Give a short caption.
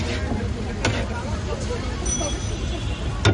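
Street-stall ambience: a steady low rumble of traffic and background voices, with scattered sharp clicks and clatters of metal utensils and dishes as noodles are mixed in a metal pan and plated.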